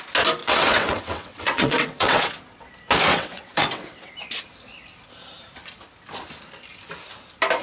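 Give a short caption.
Thin sheet-metal casing of an old water boiler being prised and scraped off with a blade: irregular bursts of metallic clanking, scraping and rattling, with short pauses between them.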